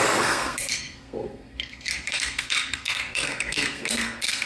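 Shop vacuum running, dying away within the first second. Then light, irregular clicks and taps, several a second.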